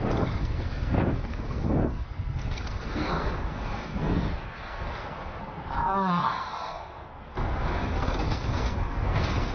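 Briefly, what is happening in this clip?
Mountain bike riding down a dirt jump line, heard through an action camera: wind rushing over the microphone, tyres on dirt, and repeated rattles and knocks from the bike and its landings.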